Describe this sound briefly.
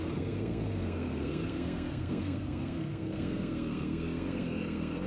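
Enduro dirt bike engine running under way, its revs rising and falling again and again as the throttle is worked along the trail.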